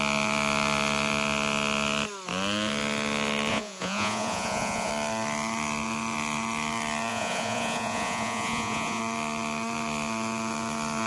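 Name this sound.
chainsaw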